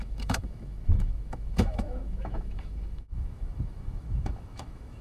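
A series of sharp clicks and knocks from a car's door and interior fittings, the loudest about two seconds in, over a low steady rumble. The sound drops out briefly about three seconds in.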